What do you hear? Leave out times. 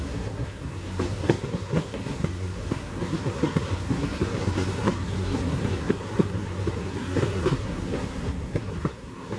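Train wheels running on the rails.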